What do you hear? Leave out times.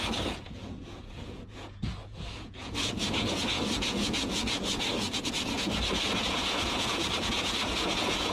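Coarse sandpaper rubbed by hand in quick back-and-forth strokes over a plastic kayak hull, roughening the surface to give it a key for fibreglass. The rasping runs on steadily, stopping briefly a few times.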